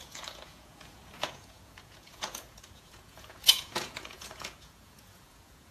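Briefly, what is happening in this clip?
Brush work and handling of painting materials on paper: scattered short scrapes, light taps and rustles.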